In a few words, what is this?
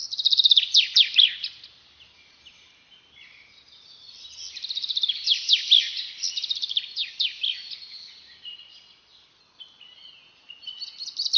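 bird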